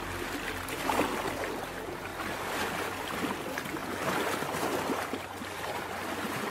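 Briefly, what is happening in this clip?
Ocean surf.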